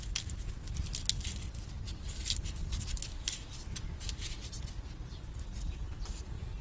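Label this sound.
dried cucumber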